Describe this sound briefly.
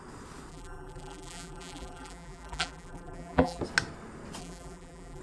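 A large kitchen knife chops green onion and chili peppers on a wooden cutting board. A few scattered strokes come first.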